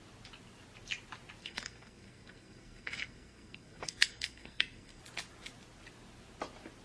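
Boiled crawfish being peeled and eaten: scattered sharp cracks and snaps of shell breaking, with chewing, in a quick cluster about three and a half seconds in.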